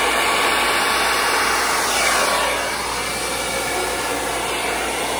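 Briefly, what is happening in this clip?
Handheld hair dryer switched on and blowing a steady rush of air over wet acrylic paint on a canvas. Its tone swoops slowly a couple of times as it is moved.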